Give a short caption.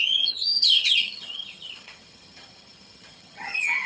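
Oriental magpie-robin (kacer) singing.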